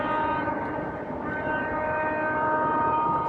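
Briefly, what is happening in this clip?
A fishing vessel's horn sounding two long, steady blasts.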